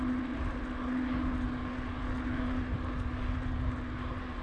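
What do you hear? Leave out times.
Wind rushing over the microphone of a bicycle moving at speed, with the steady rolling hum and rumble of its tyres on an asphalt path.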